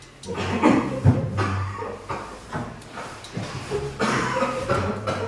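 A long paper strip rustling and crackling as it is pulled out of a man's mouth, with faint mouth and breath noises.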